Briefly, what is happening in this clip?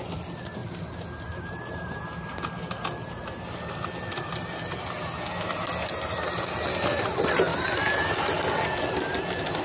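G-scale garden-railway train running past on brass track, its wheels clicking over the rail joints.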